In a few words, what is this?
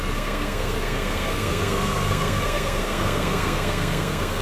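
exhaust fan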